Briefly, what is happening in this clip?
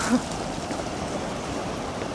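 Steady wash of sea surf on a beach, opening with a brief loud call.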